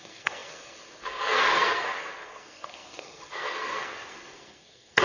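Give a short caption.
A wet mop swishing across a wet floor in three strokes, each starting suddenly and fading; the last is the loudest.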